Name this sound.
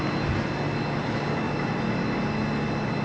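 background drone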